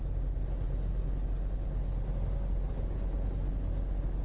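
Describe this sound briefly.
Semi truck's diesel engine running steadily at road speed, with tyre and road noise, heard from inside the cab as a constant low rumble.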